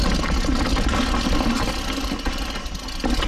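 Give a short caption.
Mountain bike descending a steep, rocky downhill trail: tyres, chain and frame rattling over rocks, with a steady low rumble of wind on the camera microphone.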